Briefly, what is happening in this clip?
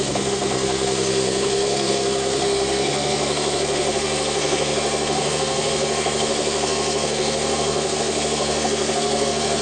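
2016 Infiniti QX50's 3.7-litre VQ37 V6 on its stock exhaust, muffler still fitted, cold-starting.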